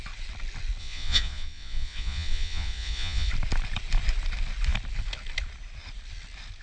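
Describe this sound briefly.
Cannondale FSI carbon hardtail mountain bike ridden fast over a dirt singletrack: wind buffeting the microphone, with tyre and bike rattle.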